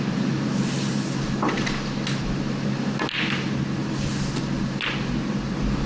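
Snooker cue striking the cue ball and balls clicking together on the table: a sharp double click about three seconds in and another single click about two seconds later, over quiet arena room tone.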